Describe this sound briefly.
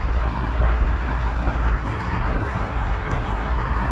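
Wind rumbling steadily on the microphone, a loud, even low-pitched noise.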